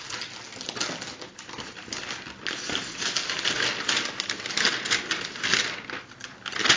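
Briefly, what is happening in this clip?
Large sheets of paper rustling and crinkling as they are lifted, shaken open and folded, with many short crackles.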